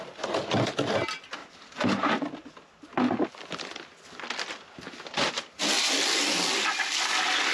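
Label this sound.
running water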